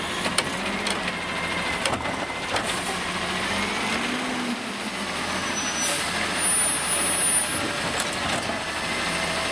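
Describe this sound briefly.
Heil Curotto-Can garbage truck's diesel engine running with its hydraulics working, a whine that rises and falls over the steady engine note. Several brief sharp sounds break in, among them air-brake hisses.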